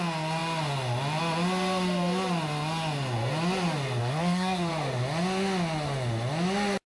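Two-stroke chainsaw running hard, its pitch sweeping down and back up in a steady repeating cycle about once every three-quarters of a second as it works through the logs. It breaks off abruptly just before the end.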